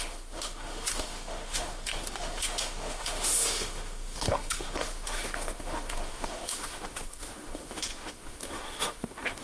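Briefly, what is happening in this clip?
Eating sounds from two people chewing and biting mouthfuls of beef curry and rice eaten by hand, with many sharp wet mouth clicks throughout.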